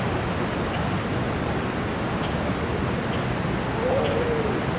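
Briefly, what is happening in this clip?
Outdoor ambience.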